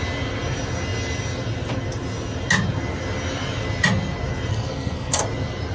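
Three short, sharp clicks spaced over a second apart, the first the loudest, as the buttons of a Gulfstream G450's oil replenishment panel display are pressed, over a steady mechanical hum with a faint high whine.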